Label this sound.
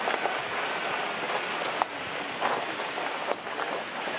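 outdoor ambience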